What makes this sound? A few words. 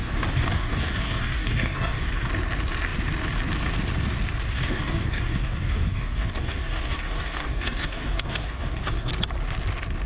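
wind noise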